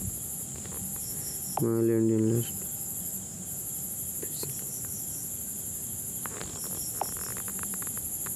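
Crickets chirping in a continuous high trill that breaks off briefly twice. About one and a half seconds in, a man's voice gives one drawn-out hum lasting under a second.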